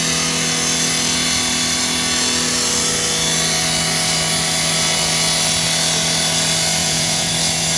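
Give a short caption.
Firefighters' power saw running steadily while cutting into the body of a garbage truck whose hydraulics have failed, to open it up and reach the fire, over a steady low engine hum.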